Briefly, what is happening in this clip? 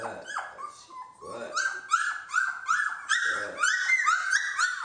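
Three-week-old Jamthund (Swedish Elkhound) puppies whining and crying: a quick, near-continuous run of short high cries, each falling in pitch, with a couple of brief lulls.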